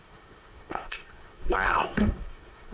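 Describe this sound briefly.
A man sipping beer from a glass chalice, with low bumps from the glass being handled close to the microphone.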